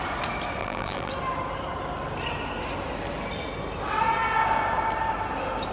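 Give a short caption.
Badminton play: sharp, irregular racket hits on the shuttlecock and footfalls on the court, in an echoing sports hall.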